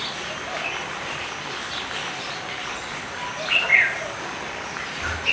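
Wild birds chirping in short calls over a steady background hiss, with a sharper pair of chirps about three and a half seconds in and again near the end.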